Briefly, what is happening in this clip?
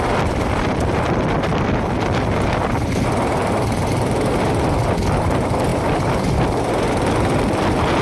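Royal Enfield Himalayan single-cylinder motorcycle engine running under way, with wind rushing over the microphone.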